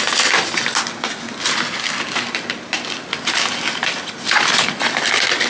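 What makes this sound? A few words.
packaging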